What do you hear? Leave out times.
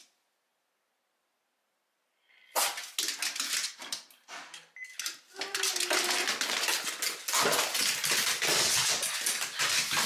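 Small mame-shiba (miniature Shiba Inu) dog barking and whining in several short stretches, broken by sudden silent gaps.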